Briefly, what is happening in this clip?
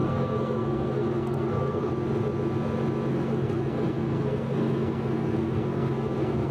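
Steady cabin drone of a Boeing 777-200ER in flight, heard from a window seat beside the wing: the Rolls-Royce Trent engines' low hum with a few steady tones over an even rush of air.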